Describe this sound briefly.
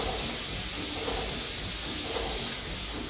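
1923 R. Wolf steam engine running steadily.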